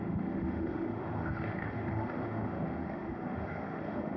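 Distant helicopter running on a rooftop helipad with its rotors turning, heard as a steady low drone.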